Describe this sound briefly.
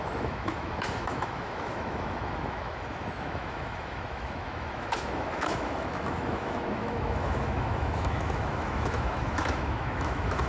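Skateboard rolling on concrete with several sharp clacks of the board popping and landing.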